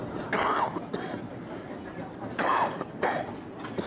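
Audio of footage from inside an airliner cabin during severe turbulence: a steady rushing cabin noise with four sudden loud bursts, likely coughs or cries.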